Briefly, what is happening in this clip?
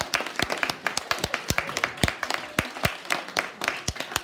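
Audience applauding: many hands clapping in a dense, steady patter, with some louder claps close by.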